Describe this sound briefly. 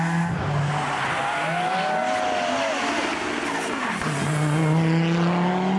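Rally cars at speed, one after another, including a Ford Fiesta rally car and an Audi Quattro. The engines rev hard and drop back again and again through gear changes and corners, with some tyre noise.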